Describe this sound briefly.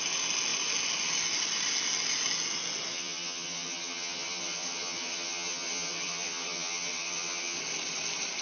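Water sprayed from a garden hose nozzle onto a gas grill and wet concrete.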